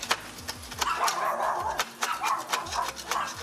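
A hand tool scraping and clicking along a metal window frame, clearing out leftover shards of broken glass: a run of sharp clicks, with longer scrapes in the middle.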